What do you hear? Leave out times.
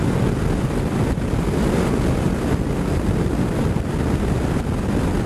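Motorcycle riding at a steady road speed: a constant loud rush of wind over the bike-mounted camera's microphone, with the engine and tyre noise mixed into it.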